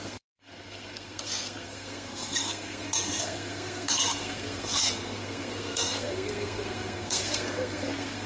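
Spatula stirring and scraping in a metal wok of frying squid and vegetables, with sharp scrapes roughly once a second over a faint sizzle and a steady low hum.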